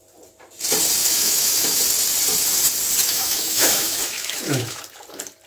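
Dirty water rushing out of a central-heating radiator's opened end plug into a plastic bucket, starting suddenly about half a second in and tailing off near the end. The radiator is being flushed of sludge because it was clogged and not heating.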